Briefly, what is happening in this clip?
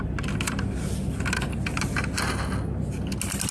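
Small clicks and taps of a die-cast metal toy van being handled: its opening doors snapping open and shut and the model turned over in the fingers. Scattered single clicks.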